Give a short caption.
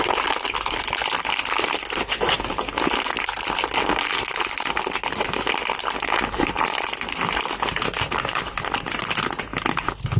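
Fingers crinkling, scratching and tapping a soft plastic wet-wipes packet, a dense run of rapid crackles and nail clicks.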